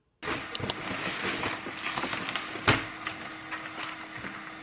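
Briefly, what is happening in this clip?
Groceries in plastic bags and a mesh onion sack being handled and set down on a kitchen counter: crinkling plastic and knocks, over a steady low hum.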